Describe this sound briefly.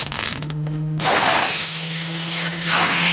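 Plastic wrap being pulled off its roll in long stretches and wound around moving blankets, a hissing, crackling tear that repeats with short pauses.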